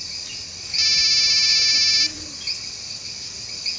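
Night insects chirping steadily in a high register, with one louder, even trill lasting about a second, starting about a second in.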